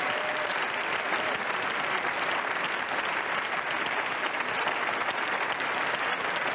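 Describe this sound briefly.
Sustained applause from a large parliamentary chamber full of members: many hands clapping in a dense, steady wash at the close of a speech.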